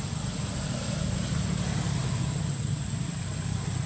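A steady low engine-like hum runs throughout, with a thin, steady high-pitched whine above it.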